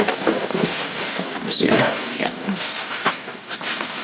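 Soft, low voices talking, with a few faint clicks and rustles.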